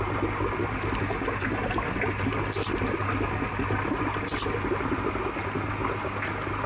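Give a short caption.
Water trickling steadily, over a faint low hum.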